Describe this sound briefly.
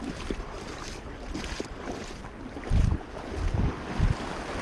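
Wind buffeting the microphone in repeated gusts, over small waves washing across a shallow shore.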